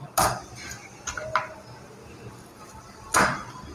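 Kitchen knife slicing through an onion and striking a plastic cutting board: two sharp knocks about three seconds apart, with two faint taps between them.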